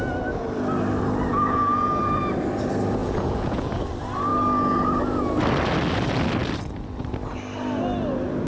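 Mondial Turbine thrill ride in motion: a steady low mechanical drone, with a louder rush of air noise for about a second around five and a half seconds in.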